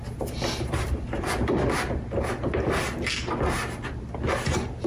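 Hands pressing and rubbing along an adhesive rubber bumper strip on the edge of a hard folding tonneau cover panel, a series of irregular rubbing and knocking sounds with a sharper knock about one and a half seconds in.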